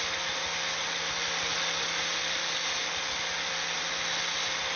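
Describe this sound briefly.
Bench-mounted 4-inch angle grinder running steadily while a piston ring end is ground on its thin disc to widen the ring gap.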